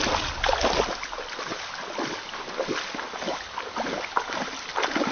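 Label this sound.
stream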